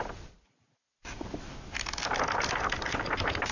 Book Pack
The sounds of a large leatherbound book.
Actions:
1. Picking up
2. Flipping page one by one
3. Flipping through multiple pages
4. Closing the book
book, closing, page, pick, turn